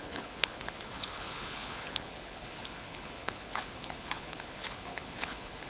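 Campfire crackling: irregular sharp pops and ticks over a faint steady hiss.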